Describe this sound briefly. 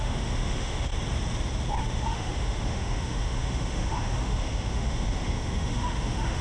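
Steady wind noise on the microphone, a low rumble with an even hiss, with a few faint short chirps scattered through it.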